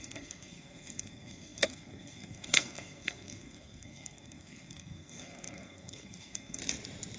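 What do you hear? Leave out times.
Open wood fire crackling: irregular sharp pops over a steady faint hiss.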